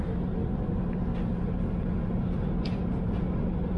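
Hamburg U-Bahn metro train running, heard from inside the carriage: a steady rumble with a constant low hum.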